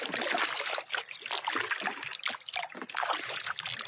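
Kayak paddle strokes: the blades dipping and water splashing and trickling off them in an irregular patter.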